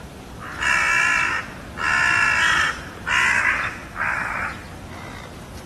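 A crow cawing: four long caws close together, followed by a fainter short one.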